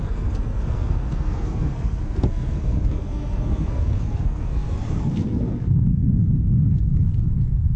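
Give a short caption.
Wind buffeting the microphone over water slapping against a boat hull.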